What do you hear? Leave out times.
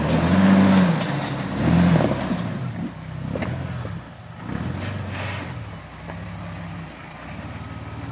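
Jeep Wrangler engine revving as it climbs a rocky dirt trail.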